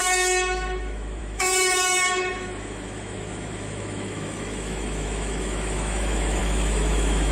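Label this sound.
rail vehicle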